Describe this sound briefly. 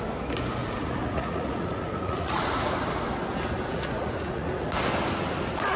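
Badminton rally.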